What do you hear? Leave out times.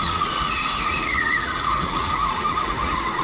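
Big-game fishing reel under load as a hooked tarpon is fought: mechanical ratcheting and clicking.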